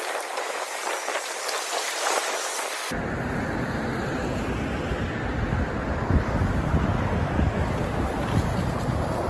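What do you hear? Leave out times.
Skateboard wheels rolling on rough concrete.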